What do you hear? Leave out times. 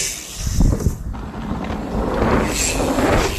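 Two mountain bikes riding past close one after the other, knobby tyres rolling on a dirt trail with a rush of air; each pass swells and fades, with low thuds as the wheels hit the ground.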